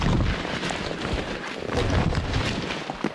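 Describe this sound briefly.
Branches, leaves and twigs rustling and snapping as a hiker forces his way on foot through dense brush and young spruce, with footsteps, in irregular crashing bursts. The loudest bursts.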